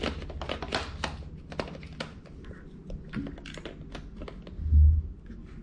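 Small plastic clicks and taps from handling a Canon Rebel T5 DSLR body and its kit lens while the lens is being fitted onto the mount. A dull thump comes about four and a half seconds in, then a sharper single click about a second later.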